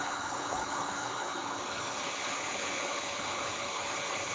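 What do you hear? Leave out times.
Electric heat gun blowing hot air steadily to shrink heat-shrink tubing and a shrinkable boot onto a wire harness. Its blower noise grows louder and softer as it is moved over the work.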